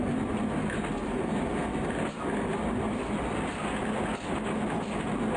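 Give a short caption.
Vintage wooden Lisbon tram running along its rails, heard from inside the car: a loud, steady noise of the car body and its wheels on the track.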